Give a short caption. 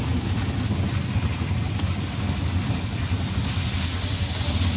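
Auto-rickshaw engine running steadily as the three-wheeler drives along, heard from inside its open-sided cabin.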